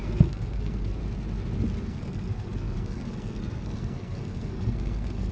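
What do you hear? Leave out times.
Steady low rumble of a car driving on a wet road, heard from inside the cabin.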